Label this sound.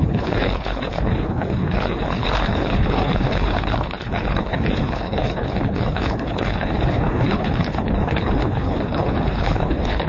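wind noise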